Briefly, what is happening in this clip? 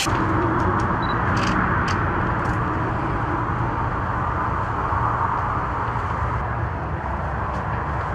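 Electric centrifugal water pump running with water spraying hard from a hose fitting.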